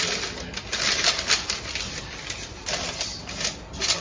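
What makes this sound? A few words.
oil spray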